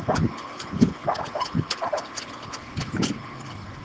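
Scattered light metal clicks and a few duller knocks as an engine hanging from a shop-crane hoist is worked and rocked out of the engine bay.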